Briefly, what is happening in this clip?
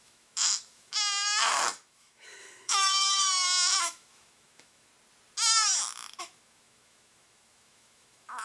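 Newborn baby fussing.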